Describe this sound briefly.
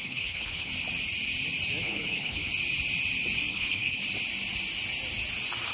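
A dense, unbroken chorus of insects buzzing at a high pitch.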